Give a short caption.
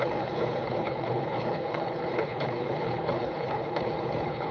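Steady mechanical whirr and rattle of a bicycle rolling along a tarmac road.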